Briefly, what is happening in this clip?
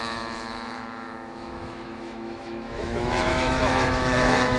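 Precedent Stampe radio-controlled model biplane's engine and propeller droning through fly-by passes, the pitch swooping up and down as it approaches and passes.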